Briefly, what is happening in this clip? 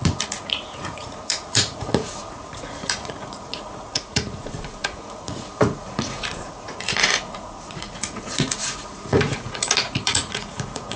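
Small plastic LEGO bricks being handled and pressed together, with scattered sharp clicks and light taps as pieces are snapped on and set down on a wooden tabletop.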